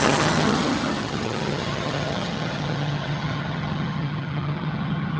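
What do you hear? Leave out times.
A formation of Frecce Tricolori Aermacchi MB-339 jet trainers flying low overhead.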